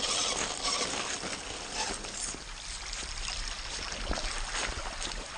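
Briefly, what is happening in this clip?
Footsteps crunching on the gravel and stones of a creek bank, with leafy branches rustling against the person carrying the camera, a heavier step now and then.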